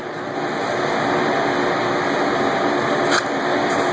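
Steady background noise of a small room, such as a fan or air handling, with one sharp click just after the start and a brief soft noise about three and a half seconds in.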